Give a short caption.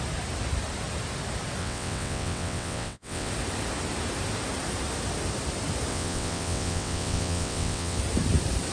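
A large waterfall in strong flow.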